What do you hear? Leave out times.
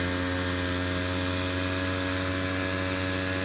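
Small engine of a Victa motorized backpack sprayer running steadily at a constant speed while herbicide is sprayed, with a hiss above the engine note. It grows slowly fainter as the sprayer moves away.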